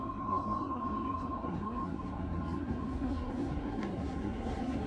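Ominous movie-trailer drone: a steady low rumble with a held high tone and sustained lower notes, unchanging throughout.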